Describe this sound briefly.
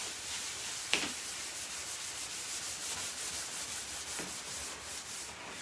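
Cloth rag rubbing back and forth over a solid oak tabletop, wiping back wet white gel stain along the grain; faint and steady.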